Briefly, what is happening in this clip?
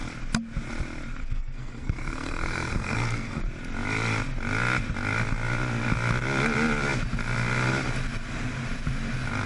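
KTM 525 XC quad's single-cylinder four-stroke engine pulling hard along a dirt track, revving up and dropping back again and again as the throttle is worked, with a few sharp knocks from the bumpy ground.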